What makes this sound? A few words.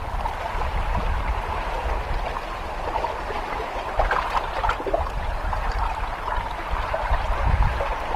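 water lapping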